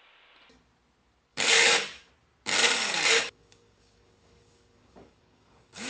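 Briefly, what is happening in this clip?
Motor of a Lidl SilverCrest SSM 180 A1 smoothie maker running in three short bursts, its pitch rising as it spins up and falling as it coasts down.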